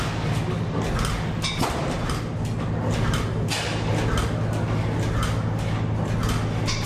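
Several antique stationary gas engines running together: a steady low hum with irregular knocks and clicks over it.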